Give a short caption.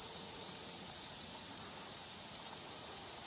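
Steady chorus of insects, a continuous high-pitched drone.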